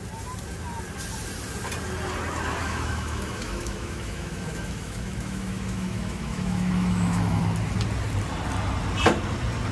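Steady low rumble of a gas burner running under a large iron tawa, mixed with the hum of a nearby vehicle engine that grows louder from about five and a half to seven and a half seconds in.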